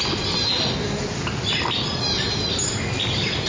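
Many aviary birds chirping and squawking at once, with short calls overlapping throughout and a few sharp clicks.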